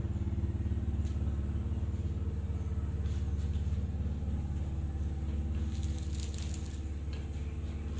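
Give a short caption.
Black adhesive tape being peeled off the edge of a laminated fiberglass panel: five or six short crackling rips.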